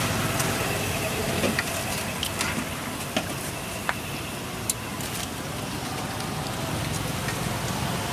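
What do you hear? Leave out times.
Street food stall ambience: steady traffic noise and background chatter, with occasional clicks of metal utensils.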